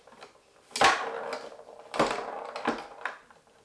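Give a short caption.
Tabletop foosball in play.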